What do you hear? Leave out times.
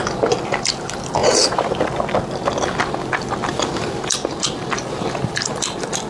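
Close-miked chewing and slurping of thick, chewy sweet potato starch noodles in chili oil: steady wet mouth clicks with a few louder slurps.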